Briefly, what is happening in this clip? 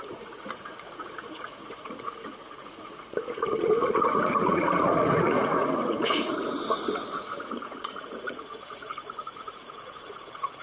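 Scuba diver breathing through a regulator, heard underwater.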